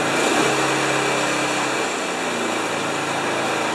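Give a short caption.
Craftsman snowblower engine started on its AC electric starter: it comes on suddenly and runs steadily at three-quarter throttle with a little choke.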